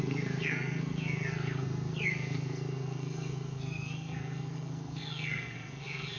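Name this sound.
animal calls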